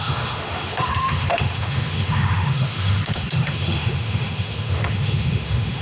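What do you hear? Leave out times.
A socket wrench on an extension bar tightening a nut on an ignition coil inside a distributor, giving a few sharp, scattered metallic clicks over a steady low hum.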